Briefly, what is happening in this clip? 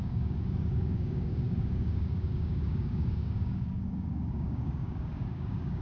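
Fans of a large multi-fan air-cooled condenser running: a steady low motor hum with a rush of moving air.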